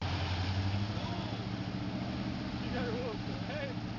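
A 1999 Dodge Ram pickup's engine runs steadily under load as the truck churns through mud and standing water, with water splashing at the wheels. People's voices come in faintly near the end.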